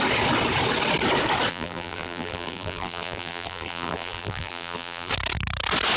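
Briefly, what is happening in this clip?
Hail pelting a car's roof and windshield, heard from inside the cabin: a loud, dense, unbroken clatter of impacts.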